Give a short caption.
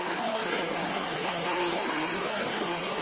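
Powered-up Mazak 510C vertical machining center running: a steady mechanical whir and hum with a few faint steady tones underneath.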